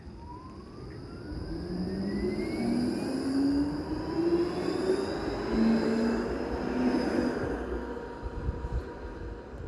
Sound effects > Vehicles
A tram accelerated from stop position on an almost-winter day. The sound was recorded in Hervanta, Tampere, using the built-in microphone of the Samsung Galaxy S21 FE. No special grea was used besides that; the recorder just simply tried his best to prevent noise. The sound was recorded to be used as a sample for a binary audio classification project.